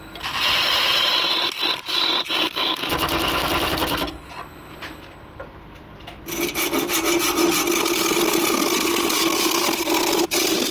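A cloth rubbing against a stained silver birch vase as it spins on the lathe, for about four seconds. After a short lull, a handsaw cuts through the wood in quick, rhythmic strokes for about five seconds, parting the vase off at the chuck.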